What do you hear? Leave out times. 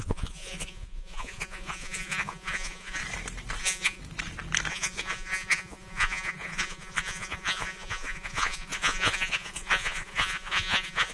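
A dog crunching and chewing raw duck neck, the bones cracking between its teeth in a quick, uneven run of crunches.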